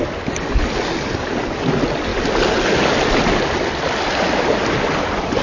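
Sea surf rushing and washing through the gaps between shoreline rocks. The rush swells about halfway through, and there are two small clicks, one at the start and one about half a second in.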